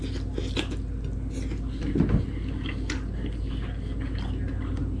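A person chewing a mouthful of soft baked fish quietly, with faint small mouth clicks. A brief, slightly louder low sound comes about two seconds in.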